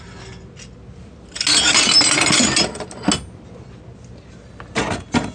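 Plasma-cut 1095 steel knife blanks clattering against one another in a cardboard box as they are shuffled: a dense metallic rattle lasting about a second and a half, then a single clink, and two more sharp clinks near the end.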